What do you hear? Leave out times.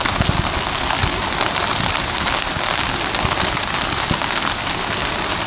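Steady rain falling on a British Army MTP basha tarp and the wet ground: an even hiss dotted with many small drop ticks, and a few louder single drops.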